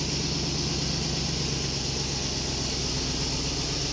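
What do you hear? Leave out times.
Supercharged 6.2-litre V8 of a Ram 1500 TRX running at a steady idle, its note wavering slightly now and then.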